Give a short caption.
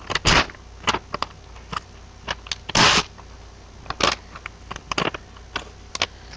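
Irregular handling noises of someone rummaging around for a piece of paper: scattered clicks, knocks and short rustles.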